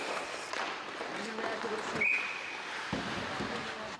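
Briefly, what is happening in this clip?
Ice hockey rink sound: sticks and puck clacking against the ice and boards under players and spectators calling out.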